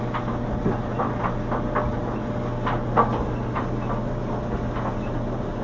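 GE stackable dryer running, its drum giving a quick, uneven run of short squeaks, about two or three a second, over a steady hum. The squeak is getting progressively worse and comes from the drum post at the drum bearing.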